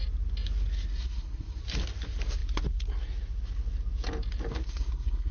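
1989 Chevrolet K2500's 5.7 L small-block V8 running with a steady low rumble. Several sharp clunks and clicks come from about two seconds in, as the truck is shifted into four-wheel-drive low.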